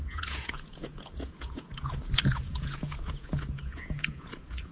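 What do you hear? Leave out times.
A man eating ripe wild jackfruit.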